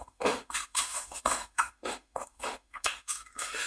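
Close-miked chewing of battered fried chicken, about three chews a second.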